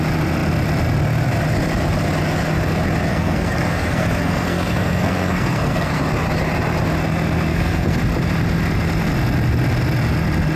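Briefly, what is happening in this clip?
Vehicle engine running at road speed with steady road noise.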